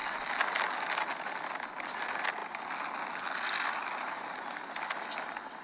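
Steady rushing road and wind noise of a car driving along a street.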